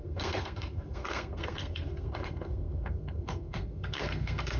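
Plastic pouches of dog treats crinkling as they are handled: a run of short, irregular crackles, the loudest about four seconds in.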